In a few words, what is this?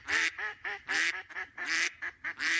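duck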